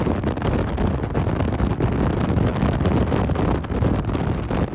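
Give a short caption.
Steady wind rush buffeting the microphone of a Lifan LF250-D-E V-twin cruiser motorcycle at highway speed, with its engine and road noise underneath.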